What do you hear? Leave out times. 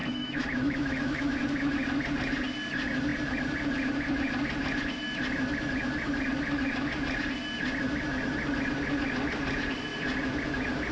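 Creality K1C 3D printer printing at high speed: a steady whir with a fast chatter from the print head's rapid back-and-forth moves.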